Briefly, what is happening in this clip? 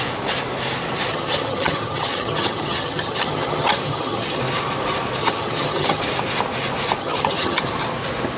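Screwdriver turning the screws out of the butt pad of a polymer Magpul Hunter rifle stock, with faint, fairly regular rubbing ticks.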